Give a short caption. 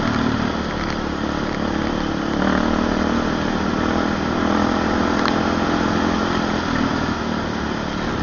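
CCM 644 R30's single-cylinder four-stroke engine running as the bike is ridden slowly along a rough lane, its note rising and falling with the throttle.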